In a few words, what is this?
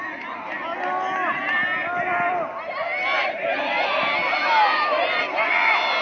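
crowd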